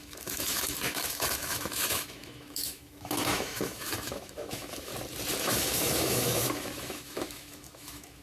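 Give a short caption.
Bubble wrap being unwrapped by hand: plastic crinkling in irregular bursts.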